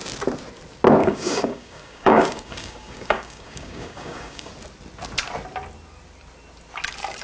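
Glass canning jars being handled and set down on a wooden cutting board: two sharp knocks about one and two seconds in, then lighter clicks and a short clatter of kitchen items near the end.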